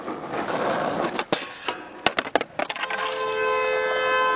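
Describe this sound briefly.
Skateboard wheels rolling over concrete pavement, with many sharp clacks of the board striking the ground.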